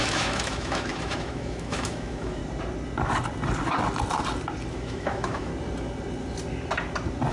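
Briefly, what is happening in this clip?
Scattered light rustles and clicks as hands spread chopped onion over pork steaks in a disposable aluminium foil pan.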